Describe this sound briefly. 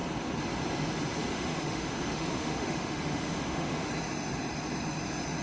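Boeing F/A-18 Super Hornet jet engines running steadily on the ground: a constant loud roar with a high, even whine over it.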